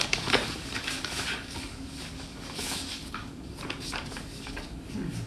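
Paper rustling and crinkling as a note and envelope are handled, in a string of short, faint rustles, with one sharp click just after the start.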